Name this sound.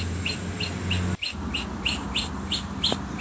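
bird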